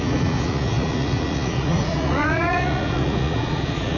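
A long-haired cat gives one drawn-out meow about two seconds in, rising then falling in pitch, over the steady hum of electric pet clippers working through its fur.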